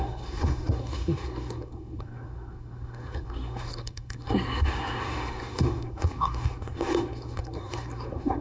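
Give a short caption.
Metal clinks and knocks from handling a Hardinge cross slide and its parts on a table.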